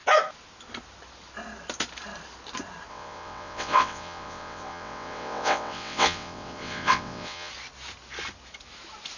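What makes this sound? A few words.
dog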